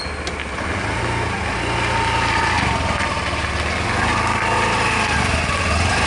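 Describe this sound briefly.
A motorcycle engine running close by, getting steadily louder as it draws near.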